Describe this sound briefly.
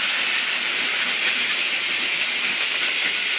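A steady hissing noise that slowly swells and fades.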